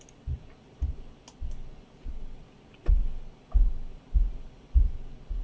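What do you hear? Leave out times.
Computer keyboard keys clicking in scattered presses.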